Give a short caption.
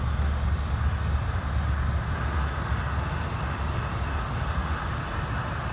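Ryobi corded heat gun running steadily, its fan blowing hot air to soften sun-baked protective film on stainless steel.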